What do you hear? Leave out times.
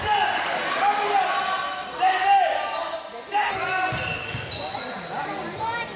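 Basketball game in a large gym: a ball bouncing on the court floor amid spectators' and players' talk and shouts, all echoing in the hall.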